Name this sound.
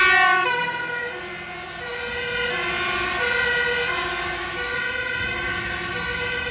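siren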